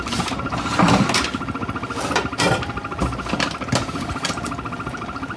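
Butter melting in a stainless steel saucepan over a gas flame, sizzling with scattered sharp crackles. Under it runs a steady, fast-pulsing whine.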